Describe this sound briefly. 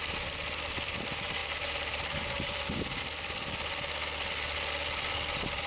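Portable band sawmill's engine running steadily as the saw head cuts along a log.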